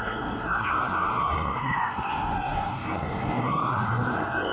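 Police car siren wailing: its pitch falls slowly over about three seconds, then rises again and holds high near the end, over a low rumble of street traffic.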